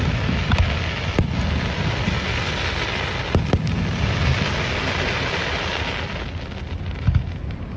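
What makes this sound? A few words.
fireworks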